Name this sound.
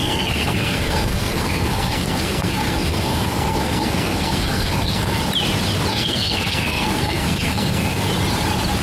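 hornbill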